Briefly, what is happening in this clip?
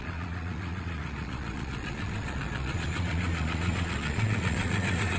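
A pair of Indian Railways diesel locomotives passing close at speed, their engines droning loudly.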